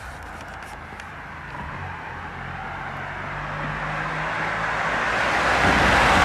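A car approaching along the road and passing close by, its engine and tyre noise swelling steadily to a peak near the end.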